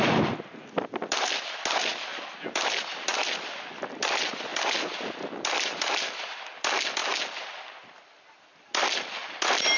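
Competition gunfire: about fifteen single shots, most about half a second apart, from a handgun and then a shouldered long gun, with a pause of over a second before the last few shots. A steel target rings briefly near the end.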